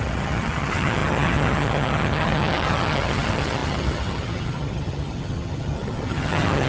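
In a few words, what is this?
ocean waves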